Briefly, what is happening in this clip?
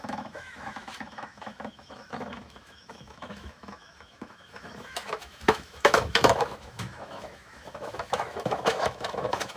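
A puppy playing with a hollow plastic ball on artificial turf: irregular knocks and scuffles as it bites, paws and pushes the ball around.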